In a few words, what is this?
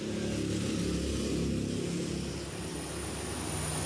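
vehicle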